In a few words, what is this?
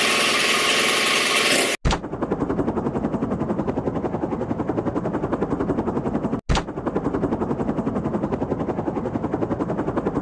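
engine sound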